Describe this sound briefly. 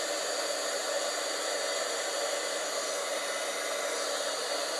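Craft heat tool running steadily, blowing hot air to dry a freshly watercoloured paper piece.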